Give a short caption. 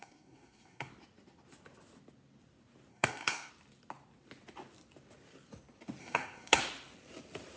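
Cardboard shipping box being torn open by hand: irregular cracks and rips of packing tape and cardboard.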